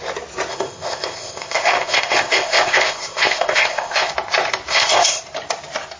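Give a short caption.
A screwdriver turning out a screw that holds the power-supply block inside a boombox chassis: a run of light, irregular clicks and scraping.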